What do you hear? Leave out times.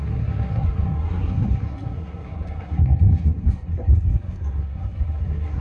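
Motorcycle-tricycle engine running with a low rumble while the vehicle drives along a street, with wind on the microphone and passing road traffic.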